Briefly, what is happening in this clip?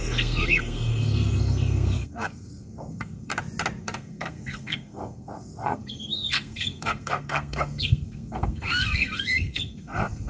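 Male Javan myna (jalak kebo) singing: rapid runs of short harsh chattering notes broken by a few whistled glides.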